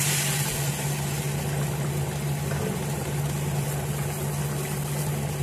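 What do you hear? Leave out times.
Sauce simmering in a wok around fried tofu pockets as they are turned with a wooden spatula.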